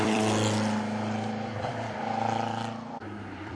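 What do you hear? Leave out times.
Classic rally car engine revving hard through a bend, its pitch climbing and dropping with the gear changes.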